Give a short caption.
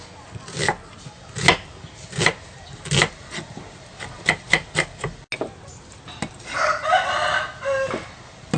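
Kitchen knife slicing an onion on a thick round wooden chopping board.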